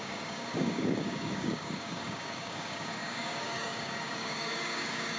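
Steady drone of a heavy machine's engine running, with a louder rumbling stretch about half a second in. Near the end the sound cuts out for an instant and comes back with more low rumble.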